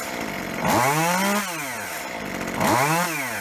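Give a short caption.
Echo CS-2511TES top-handle chainsaw's two-stroke engine held steady at full throttle while its high-speed mixture is set.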